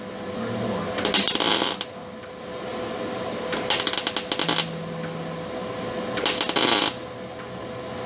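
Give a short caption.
MIG welder laying short spot welds on sheet-metal cab panels.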